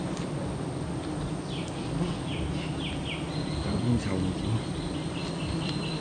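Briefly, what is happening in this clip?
High-pitched insect call: a few short chirps.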